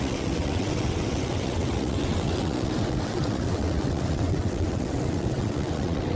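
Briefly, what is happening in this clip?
Ocean surf breaking and washing around the rocks below the pier, a steady rush of noise, with wind rumbling on the microphone.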